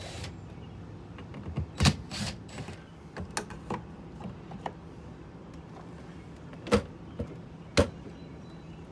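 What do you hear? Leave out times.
Cordless drill running briefly to drive screws into the mounting of a keypad deadbolt's inside unit, amid clicks and knocks of parts being handled.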